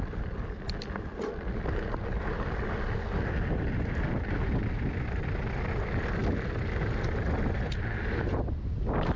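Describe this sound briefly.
Wind rushing over the camera microphone and knobby mountain-bike tyres rolling on a dirt and gravel trail during a fast descent.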